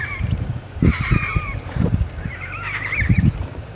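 Pink cockatoo (Major Mitchell's cockatoo) giving short bursts of wavering calls, three times about a second or more apart, over some low thumps.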